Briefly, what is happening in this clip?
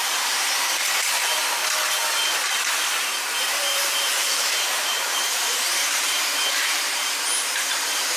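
Outdoor ambience.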